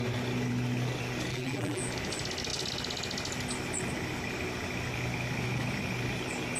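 Small songbirds at a backyard feeder: several short, very high chips and a rapid dry trill of about a second and a half near the middle. Under them runs a steady faint low hum.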